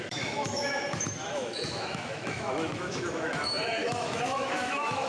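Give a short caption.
Basketball game sounds: the ball bouncing and sneakers giving many short, high squeaks on the court floor, over steady voices of players and onlookers talking and shouting.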